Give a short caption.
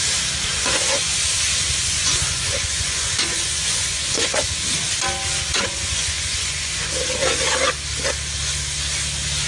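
Chopped pork sizzling in hot oil in a metal pot as it browns, stirred with a metal spatula that scrapes and clicks against the pot many times.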